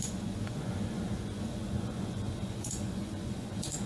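Clicks on a computer while working in software: a quick run of clicks at the start, then short pairs of clicks about two and a half and three and a half seconds in, over faint room hum.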